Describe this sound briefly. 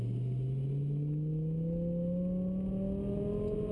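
BMW M5 E60's V10 engine heard from inside the cabin, accelerating through the gears.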